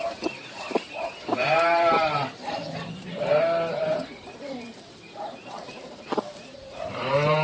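A few drawn-out, bleat-like animal cries, each under a second, rising then falling in pitch, with the loudest starting near the end.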